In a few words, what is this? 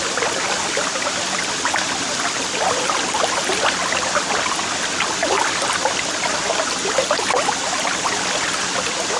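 aquarium water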